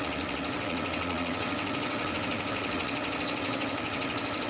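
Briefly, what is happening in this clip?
A machine running steadily nearby: a constant hum with a fast, even rattle.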